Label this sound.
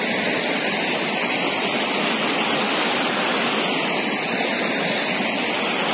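waterfall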